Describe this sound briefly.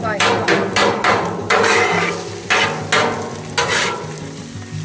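Metal spatulas scraping and clacking on a flat-top griddle, chopping and turning scrambled eggs in repeated quick strokes, over the steady sizzle of egg frying on the hot steel.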